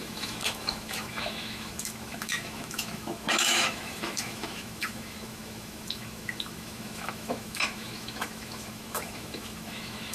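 Close-miked eating sounds: chewing and mouth clicks over mac and cheese and fried chicken, with scattered sharp clicks like a fork touching the food. One louder noisy burst comes about three and a half seconds in.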